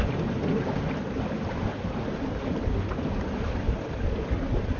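A sailing boat under way: water rushing and splashing along the hull, a steady, even wash of sound, with wind gusting on the microphone as an uneven low rumble.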